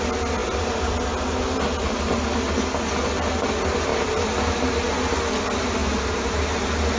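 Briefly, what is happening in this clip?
A large colony of honey bees buzzing in a dense, steady hum while their nest is opened and the bees are scooped off the comb, with a few brief clicks from handling.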